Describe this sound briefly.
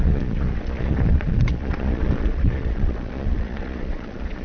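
Trek Top Fuel mountain bike ridden along dirt singletrack: tyres rolling over the trail and wind buffeting the microphone, with frequent sharp clicks and rattles from the bike over rough ground.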